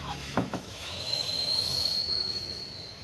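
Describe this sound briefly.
Fingers mixing rice and curry on a plate.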